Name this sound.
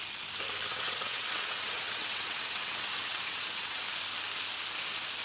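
frying pan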